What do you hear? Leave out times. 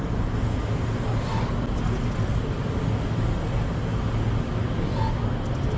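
Ambience of a large, busy exhibition hall: a steady low hum with indistinct crowd voices mixed in.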